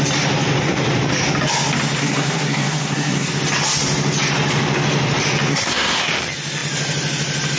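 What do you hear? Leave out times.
PET stretch blow moulding machine running: a steady machine hum.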